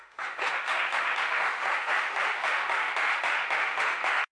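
Audience applauding: dense clapping that swells in about half a second in and is cut off suddenly near the end.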